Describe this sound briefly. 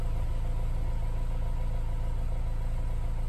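Honda S2000's four-cylinder DOHC VTEC engine idling steadily at the exhaust tip, warmed up. The idle is smooth and even with no sputter or misfire, its valve clearances freshly adjusted.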